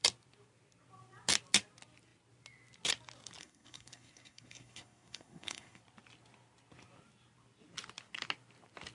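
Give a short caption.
A small plastic juice bottle handled right at the microphone.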